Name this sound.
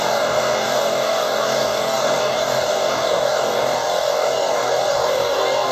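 spray gun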